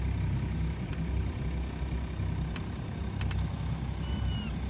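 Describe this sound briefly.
A small sailing yacht's inboard auxiliary engine running steadily with a low rumble, with a few sharp clicks.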